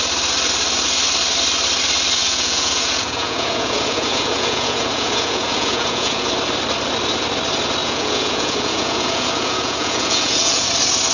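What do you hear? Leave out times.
Homemade engine-driven circular saw bench ripping a teak log lengthwise: a steady hissing cut over the drone of the engine.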